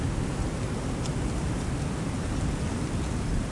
Sunday noon, snow has gone, wind from south-west moves branches and dry leaves of my poplar trees.
(SD702, DPA4060)